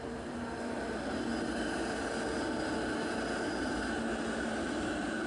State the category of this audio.
Sound effects > Vehicles